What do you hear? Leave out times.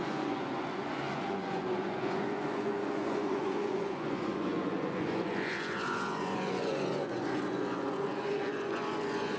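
A pack of short-track stock race trucks running laps on an oval, their engines sounding together steadily.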